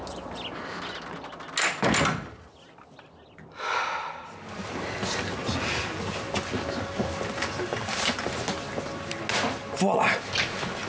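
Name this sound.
door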